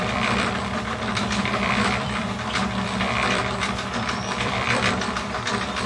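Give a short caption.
Small electric cement mixer running.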